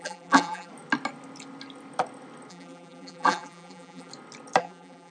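A slotted spatula stirring thick chicken masala in a nonstick pot, the sauce squelching. Several knocks and scrapes against the pan's side, the loudest about half a second in and near three and a half seconds in. A faint steady hum runs underneath.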